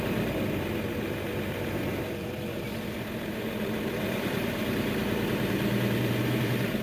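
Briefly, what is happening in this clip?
Mercedes-Benz Citaro facelift city bus's engine idling steadily while the bus stands still, with a faint wavering whine above it at times.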